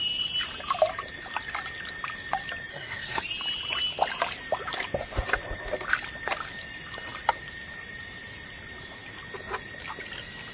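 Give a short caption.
Water swishing and splashing in a gold pan as it is swirled and dipped in a shallow stream, washing off the light sand to leave black sand and gold flakes.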